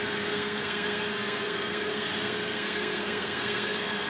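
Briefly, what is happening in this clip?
Steady, loud machinery drone of a ship's engine room, with the heavy fuel oil purifier, a centrifugal separator, running at speed and a constant hum.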